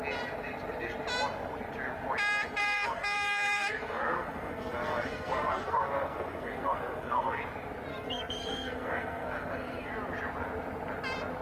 Castle Donington, UK - british motorcycling grand prix 2002 ... qualifying ...
british motorcycle grand prix 2002 ... qualifying ... single point mic to sony minidisk ... commentary ... time approximate ...